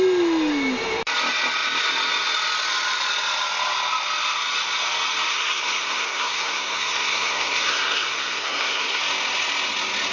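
Corded reciprocating saw cutting through the steel exhaust pipe of a car's exhaust system, a steady, high rasp of blade on metal. The pipe is being cut to remove the mid muffler (resonator) for a mid-muffler delete. The sawing starts abruptly about a second in, after a brief steady tone with a falling whine.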